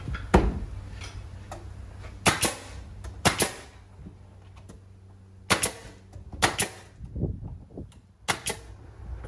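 Pneumatic nail gun firing nails into wooden wall boards: about seven sharp shots at irregular intervals, some in quick pairs.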